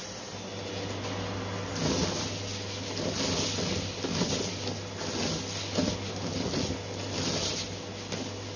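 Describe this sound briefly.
Hoover Breeze Evo upright vacuum cleaner running on its extension wand, a steady motor hum.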